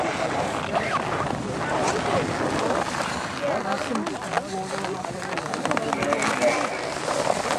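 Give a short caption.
Indistinct voices of several people talking and calling out at once, words unclear, with scattered clicks and knocks among them.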